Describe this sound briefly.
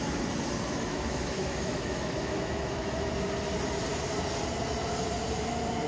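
E2 series shinkansen pulling out of a station and gathering speed: its traction motors give a whine that climbs steadily in pitch as it accelerates, over the steady running noise of the cars passing along the platform.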